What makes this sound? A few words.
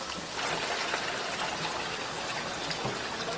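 running water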